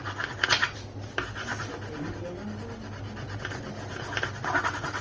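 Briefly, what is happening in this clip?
Colour pencil scratching on paper in quick back-and-forth colouring strokes.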